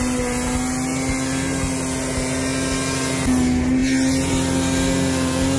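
Ski-Doo snowmobile engine running hard at high, steady revs as the sled carves through deep powder, its pitch holding level and stepping up slightly about halfway through.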